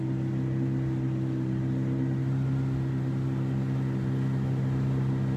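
Boat motor running steadily at constant speed, a low even hum.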